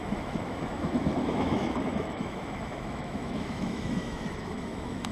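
Southern electric multiple-unit train running along the platform: a steady rumble of wheels on rail and traction motors, loudest a second or two in, with wind buffeting the microphone.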